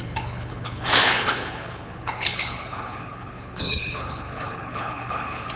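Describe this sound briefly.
Steady low hum of a mill hall.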